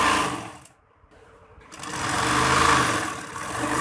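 Sewing machine stitching in spurts: it runs, stops about a second in, starts again about two seconds in, slows briefly past the middle and then picks up again.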